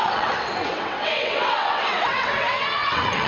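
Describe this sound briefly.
Live sound of a high school basketball game in an echoing gym: players and spectators calling out over steady crowd chatter, with the ball bouncing and a few sharp ticks.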